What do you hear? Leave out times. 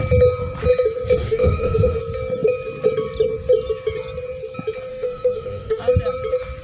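Bells on a string of walking camels clanking and ringing, struck irregularly with every step so the tone never dies away.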